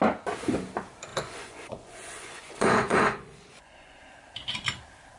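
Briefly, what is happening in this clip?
Workshop handling sounds: hand tools clinking and knocking as they are handled in a tool drawer, with sharp knocks scattered through.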